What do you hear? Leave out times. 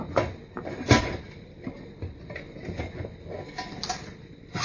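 Irregular clicks, knocks and light metallic clatter of a sheet-metal circuit-board housing being handled and worked loose from a TV chassis.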